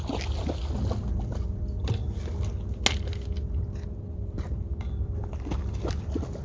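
Spinning reel being cranked while fighting a large yellowtail kingfish on a bent rod, giving light scattered clicks and ticks from its handle and gears, one sharper tick about three seconds in, over a steady low rumble.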